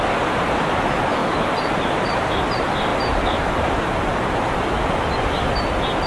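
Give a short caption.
Steady rushing outdoor background noise.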